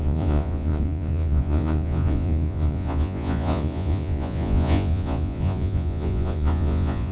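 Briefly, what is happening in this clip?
Freight train cars (boxcars and covered hoppers) rolling past close by.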